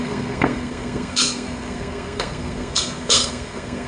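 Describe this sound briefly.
Kitchen knife knocking and clicking against a plastic plate as a glazed pound cake is sliced.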